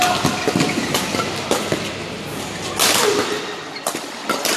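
Badminton rally: rackets striking the shuttlecock in sharp cracks, with shoes squeaking on the court floor. A louder hit comes about three seconds in.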